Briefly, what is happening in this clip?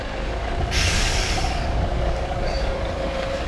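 Optare Solo midibus pulling away from its stand.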